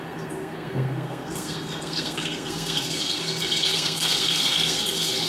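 Ghee spooned into a hot frying pan, hissing and sizzling, the sizzle growing louder after about two seconds, with a soft knock about a second in and a faint steady hum underneath.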